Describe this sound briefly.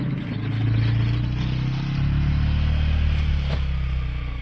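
CFMoto CForce 520 ATV engine running under load while pushing snow with a front plow blade, with scraping and clatter from the blade.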